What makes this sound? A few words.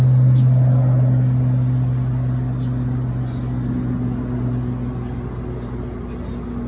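hum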